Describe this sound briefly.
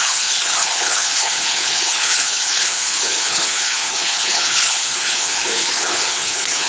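Chopped tomatoes and onion-spice masala sizzling in hot oil in a black iron karahi, being fried down until the tomatoes soften and melt, with a steady frying hiss.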